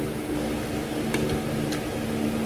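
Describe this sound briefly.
Steady low machine hum with a few faint clicks of eating by hand: fingers picking raw red bell pepper and rice off a plate, and chewing.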